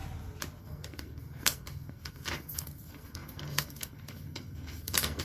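Irregular light clicks and ticks from hand work on an LCD panel's polarizer film, over a steady low hum.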